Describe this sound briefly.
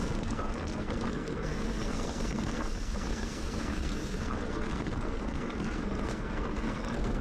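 Mountain bike riding fast down a dirt singletrack: steady rolling noise of the tyres on the trail.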